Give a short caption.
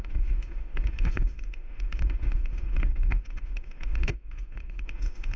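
Mountain bike riding fast down a dirt singletrack: wind buffeting the camera's microphone as a heavy low rumble, with tyre noise and a constant clatter of knocks and rattles from the bike over the rough trail, a few of them sharper.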